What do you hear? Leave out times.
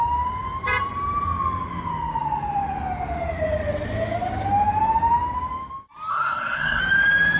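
Fire and rescue trucks' sirens wailing.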